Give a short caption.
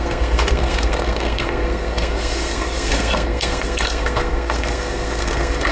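Hands opening a cardboard box: light rustling and scraping of cardboard, with a few sharp taps and clicks as the lid is worked open.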